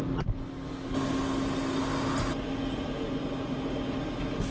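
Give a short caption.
Farm diesel engines running steadily.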